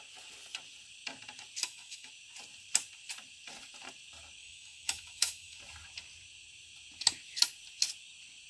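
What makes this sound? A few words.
bamboo poles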